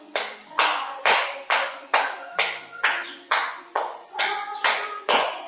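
Hands striking in a steady, even rhythm, a little over two sharp claps or slaps a second.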